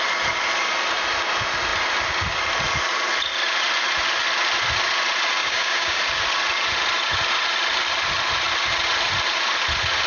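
Vertical milling machine running a 3/4-inch end mill through a slot in a pillow block bearing housing: a steady whine with an uneven low rumble from the cut. The workpiece is shifting a little in the vise under the cut, not gripped firmly enough.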